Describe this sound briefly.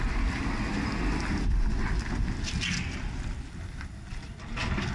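Double-deck trolleybus pulling away.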